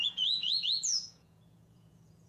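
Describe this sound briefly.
Yellow-bellied seedeater (papa-capim) singing.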